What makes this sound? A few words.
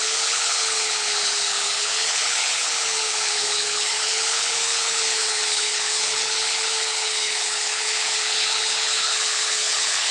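angle grinder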